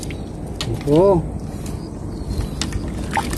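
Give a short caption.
Dry twigs and leaves crackling and snapping in scattered clicks as a person pulls at a brush pile at the water's edge.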